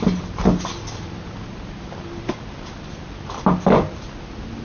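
A small cardboard box being handled among foam packing peanuts: a few light knocks and rustles, then a louder double knock near the end as the box is set down on the table.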